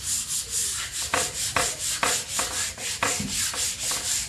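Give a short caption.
Wet hand-sanding of a steel skid plate with soapy water: sandpaper scrubbing over the steel in rapid strokes, a steady hissing scratch.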